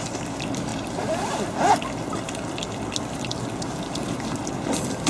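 A litter of Havanese puppies eating wet food from a metal pan: faint lapping and chewing with scattered small clicks, a short squeak about two seconds in, and a brief louder sound near the end.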